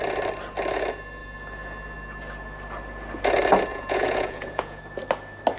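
Wall-mounted telephone ringing in a double-ring pattern: two short rings close together, a pause of about two seconds, then two more.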